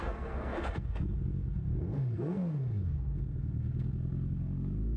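Suzuki Hayabusa inline-four engine running at idle, given one quick rev about two seconds in that rises and falls back over about a second. There is some clatter in the first second.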